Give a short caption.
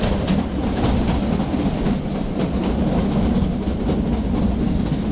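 Metre-gauge passenger train running, heard from inside a coach: a steady rumble with wheels clattering over the rail joints.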